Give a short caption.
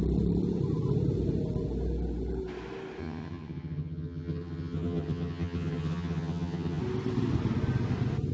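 Motor vehicle engines going by on a road, in several swells that rise and fall in pitch as they rev and pass.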